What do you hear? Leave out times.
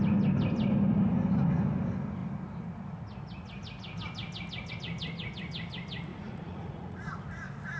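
Songbirds calling: a few quick chirps early on.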